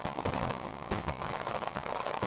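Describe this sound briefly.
Fireworks display: a dense, continuous barrage of aerial shell bursts, rapid bangs and crackle piling on top of each other.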